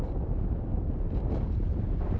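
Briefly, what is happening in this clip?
Loud wind rush buffeting the onboard camera's microphone of a model aeroplane in flight.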